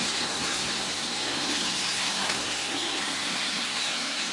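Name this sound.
electric knife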